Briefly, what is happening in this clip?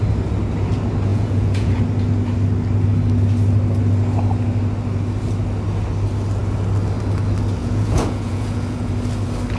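Steady low hum of a supermarket's cooling equipment.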